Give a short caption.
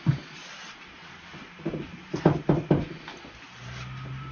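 Bristle brush stroking and dabbing oil paint onto a stretched canvas on an easel.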